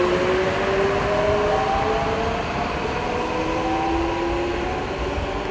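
Kintetsu electric train pulling away, its traction motors whining in tones that slowly rise in pitch as it gathers speed, over the rumble of wheels on the rails. The sound fades a little as the train moves off.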